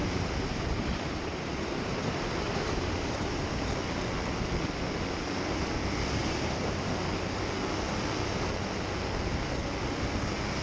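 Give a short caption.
Paramotor's engine and propeller running steadily in flight, a loud, even drone that does not change.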